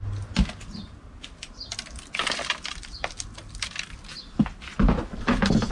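Light clicks and taps of small plastic plant pots and a seed tray being handled during seed sowing, with a denser flurry of clicking and rustling about two and a half seconds in and a few louder knocks near the end. The sound cuts out for a moment just after the start.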